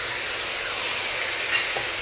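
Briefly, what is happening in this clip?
Raw goat meat sizzling in hot oil and fried spice paste in a cooking pot, stirred with a wooden spatula, with light scrapes and clicks.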